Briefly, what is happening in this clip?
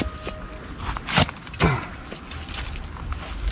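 Steady, high-pitched insect chorus, likely crickets, droning without a break.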